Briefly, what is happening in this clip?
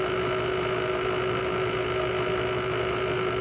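Bridgeport milling machine running steadily in low range at its slowest spindle speed, a constant hum with a steady whine, as the spindle turns in reverse to back a spiral-fluted tap out of a freshly tapped hole in cast bronze.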